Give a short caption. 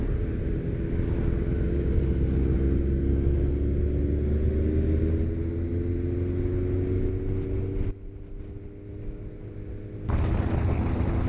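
Motorcycle engines with heavy wind rumble on a helmet-mounted microphone at road speed.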